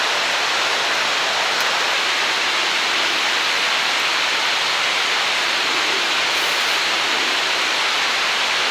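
Steady, even rushing noise of outdoor ambience, holding the same level throughout with no distinct events.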